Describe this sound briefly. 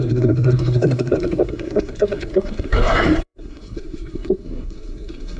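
Muffled underwater sound heard through a waterproofed camera: a steady low water rush with a faint hum at times, broken by scattered sharp knocks and clicks and a few louder surges.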